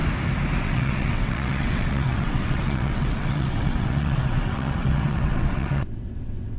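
A car engine idling steadily, a low hum under a broad rushing noise. Near the end the rushing cuts off abruptly and the engine hum carries on, duller, as heard from inside the car.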